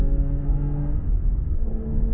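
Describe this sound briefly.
Car engine heard from inside the car on a track lap, pulling with its pitch rising.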